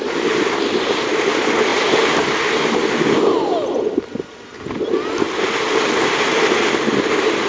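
Steady rushing noise of wind on the microphone and street traffic heard while riding. It drops out briefly a little after three and a half seconds in.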